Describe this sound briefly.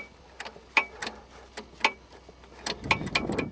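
A tool striking the starter motor of a 1991 Ford Taurus from underneath: a series of about ten sharp metal knocks, several ringing briefly. This is the old trick of hitting a starter that won't turn the engine to free it up.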